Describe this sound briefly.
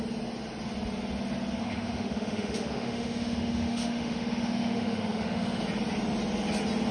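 Factory-floor machinery running.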